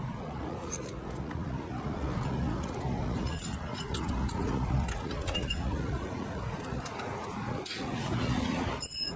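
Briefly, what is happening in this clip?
Scattered metal clicks and clinks of a T-handle socket wrench and a long 12 mm bolt being turned into a scooter's swing arm mount, over a steady background rush.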